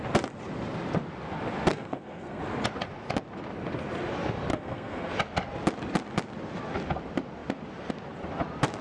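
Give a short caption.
Aerial fireworks display.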